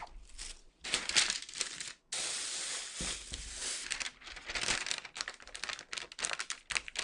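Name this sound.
plastic wrap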